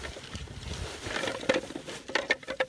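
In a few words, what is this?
handling noise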